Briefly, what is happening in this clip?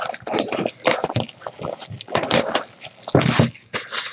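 A box of trading cards being opened by hand: packaging being torn and the cardboard box handled, giving irregular crinkling, tearing and scraping with knocks as it is set down and gripped.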